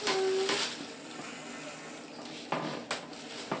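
Corded electric hair clipper fitted with a number-two guard, buzzing steadily as it shaves a toddler's hair short on top, with a couple of sharp clicks about three seconds in.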